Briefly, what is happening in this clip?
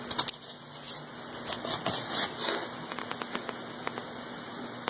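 A faint steady electrical hum.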